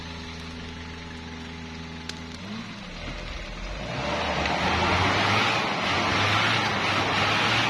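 Small 4x4's engine climbing a steep muddy rutted trail: a steady engine note at first, then about three and a half seconds in it revs hard and gets much louder and rougher as the wheels spin in the mud.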